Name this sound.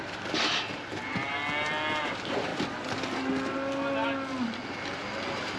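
cattle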